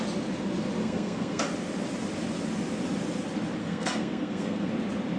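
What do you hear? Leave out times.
Steady low hum of kitchen ventilation, with a few light clicks and knocks of handling on top.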